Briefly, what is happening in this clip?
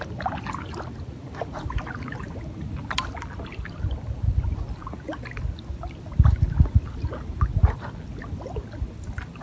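Paddle strokes of an inflatable kayak: water splashing and dripping off the paddle blades.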